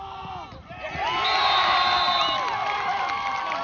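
Football crowd in the stands cheering and whooping for a touchdown catch. It is fairly quiet for the first second, with one nearby voice shouting, then breaks into loud cheering about a second in that holds to the end.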